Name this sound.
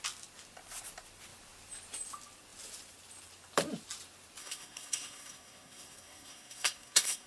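cat toy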